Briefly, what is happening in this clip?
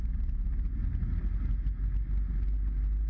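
Cessna 152's four-cylinder Lycoming O-235 engine and propeller running steadily at low power while the plane taxis, heard from inside the cockpit.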